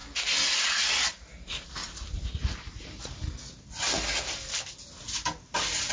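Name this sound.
rubbing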